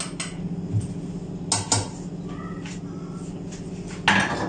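A few light clinks of a metal ladle and utensils against bowls and a plate, two close together about two seconds in, then a short scraping rustle near the end.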